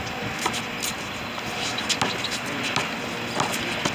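A basketball being dribbled on an outdoor concrete court: a handful of sharp bounces, the last three evenly spaced about two-thirds of a second apart.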